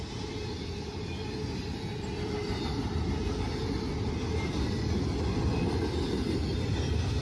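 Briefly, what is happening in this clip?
Double-stack intermodal well cars rolling past close by: a steady low rumble of steel wheels on rail.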